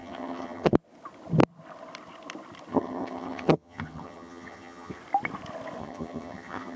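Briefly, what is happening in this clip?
Underwater sound picked up by a submerged camera while snorkeling: a muffled, steady drone with irregular knocks and clicks throughout.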